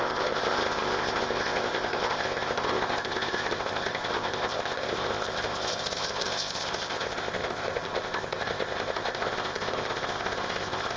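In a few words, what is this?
farm machine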